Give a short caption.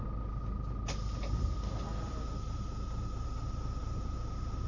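Mercedes-Benz O407 city bus standing at a stop with its diesel engine idling.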